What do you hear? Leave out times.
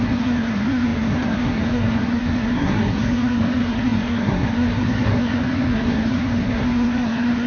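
A steady low hum runs throughout. Over it come faint, scattered light clinks and rustles of thin metal jewelry chains being handled and untangled by hand.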